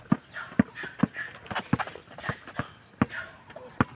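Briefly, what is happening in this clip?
Basketball dribbled on a concrete street: a string of sharp, irregular bounces.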